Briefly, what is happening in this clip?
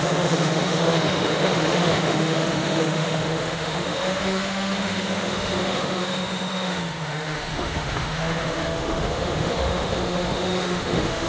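Quadcopter's electric motors and propellers buzzing, heard from a camera mounted on the craft, their pitch wavering up and down as the throttle changes.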